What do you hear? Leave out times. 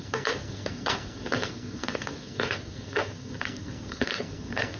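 Dry, uncooked spaghetti being crunched and chewed.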